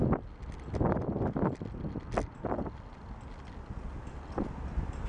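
A bicycle riding over brick paving, with wind rumbling on the microphone and irregular knocks and rattles as the bike jolts over the bricks.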